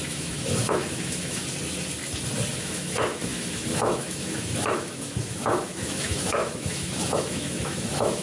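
Cleaver chopping bamboo shoots on a chopping board: about nine sharp knocks at an uneven pace, roughly one a second, with a two-second pause after the first two.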